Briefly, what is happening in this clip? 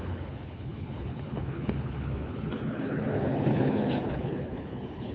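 Diesel dump truck passing close by.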